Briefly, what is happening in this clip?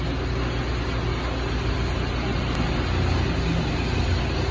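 Reef aquarium equipment running: a steady low hum under a constant hiss.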